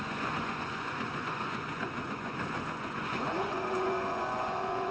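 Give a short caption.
Diesel railcar running along the line.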